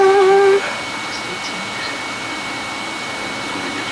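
A woman humming one short, steady held note for under a second at the start, a wordless "mm".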